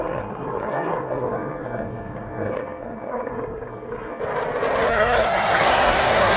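Eurofighter Typhoon's twin EJ200 turbofan engines, a broad jet roar that grows louder and brighter as the fighter closes in, loudest near the end.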